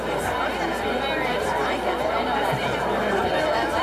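Indistinct chatter of a seated audience talking among themselves in a large hall, a steady murmur of overlapping voices with no single voice standing out.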